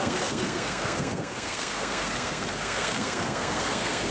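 Boat running at speed over open sea: wind buffeting the microphone and water rushing and splashing past the hull, a loud, steady noise.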